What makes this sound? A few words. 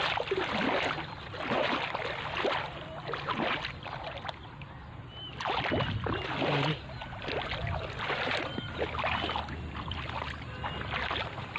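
footsteps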